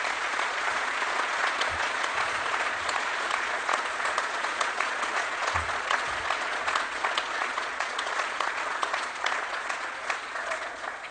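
Audience applause, many hands clapping steadily; it starts suddenly and dies away near the end.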